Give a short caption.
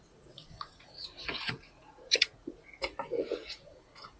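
Close-miked chewing of soft paratha soaked in curry gravy: wet mouth sounds with lip smacks and scattered short clicks.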